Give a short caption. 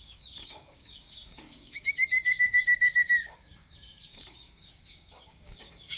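Common iora (cipoh) calling from its cage with short rapid trills and rising whistles.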